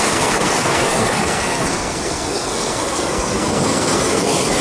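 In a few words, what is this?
sea waves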